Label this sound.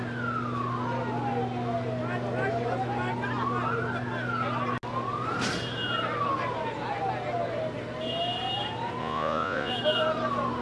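siren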